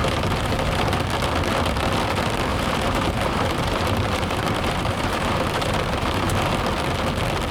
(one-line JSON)
{"title": "Praia do Pisão - Santa Cruz - Heavy rain at the beach", "date": "2020-12-16 09:00:00", "description": "Heavy rain recorded inside the car parked close the beach.\nRecorded with a Tascam DR-40X internal mics on AB.", "latitude": "39.14", "longitude": "-9.38", "altitude": "30", "timezone": "Europe/Lisbon"}